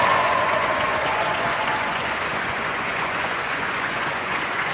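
Audience applauding: steady clapping from a full hall, slightly louder in the first second and then even.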